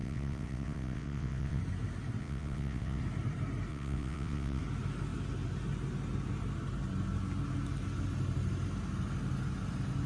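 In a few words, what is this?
car engine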